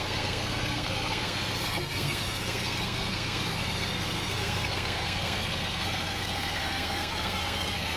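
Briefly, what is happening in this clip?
Homemade band sawmill driven by a diesel engine, running steadily as the band blade saws lengthwise through a squared log of wadang wood, with an even low engine hum under the noise of the cut.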